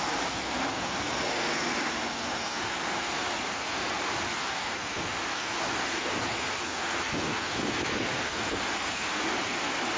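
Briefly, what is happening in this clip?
A steady wash of water noise on a flooded street in the rain, with cars driving through the deep floodwater, tyres throwing up spray.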